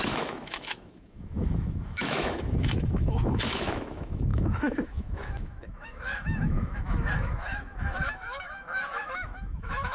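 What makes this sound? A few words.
shotgun, geese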